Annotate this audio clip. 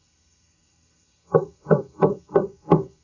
Knock wood 10 times
Knocking on the wood surface 10 times
knocking, wood, knock